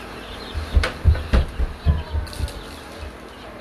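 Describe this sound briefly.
Chick feed being scooped and poured into a metal trough feeder.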